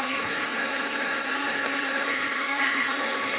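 Electric countertop blender motor running steadily with a whine as it purées onion, garlic and honey into a smooth liquid; the pitch dips briefly near the start.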